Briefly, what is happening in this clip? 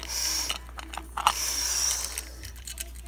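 Light clicks and knocks of a die-cast toy monster truck handled against a plastic playset.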